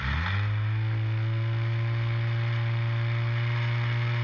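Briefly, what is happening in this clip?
Nitro glow engine of a Big Stik 60 RC airplane, heard from an onboard camera in flight, with the throttle being worked.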